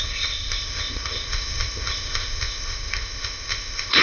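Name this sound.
toaster oven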